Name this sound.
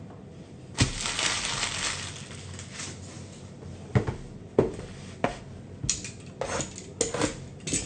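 plastic wrap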